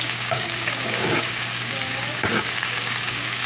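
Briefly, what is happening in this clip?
Diced potatoes, onions, jalapeños and bell peppers sizzling steadily as they fry in a pan.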